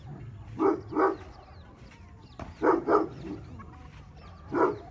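A dog barking: five short barks, two quick pairs and then a single one near the end.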